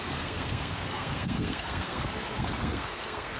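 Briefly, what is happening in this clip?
Water splashing and lapping in a shallow pool as a toddler and an adult play in it, over a steady watery hiss.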